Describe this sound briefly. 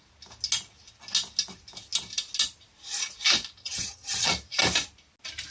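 Metal spokes and spoke nipples clicking and ticking against a bicycle rim and hub while a wheel is laced.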